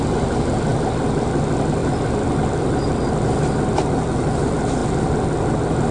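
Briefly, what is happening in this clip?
Steady car engine hum with road noise, heard from inside the cabin.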